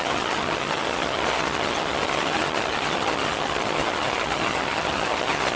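Steady rushing of a mountain river flowing over rocks.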